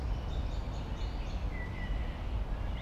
Berlin, Königsheide, Teich - city forest evening ambience
Berlin, Königsheide, city forest, favourite place in reach, just a few quiet moments, as quiet as the distant city allows... nothing special happens.
(SD702, MKH8020)